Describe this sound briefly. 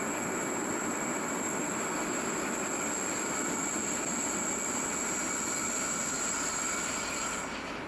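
A train running past, growing louder as it comes.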